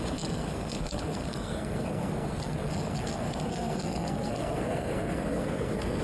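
Light quick ticks and rattles as a small white bass is reeled in and swung aboard on a rod and reel, over a steady low rumble.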